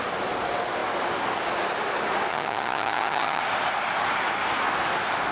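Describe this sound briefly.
Motorway traffic passing below: a steady rush of tyres and engines from lorries, vans and cars.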